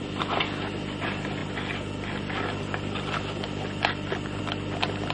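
Light clicks and crinkles of folded foil modules being handled and fitted together by hand, scattered irregularly over a steady low electrical hum.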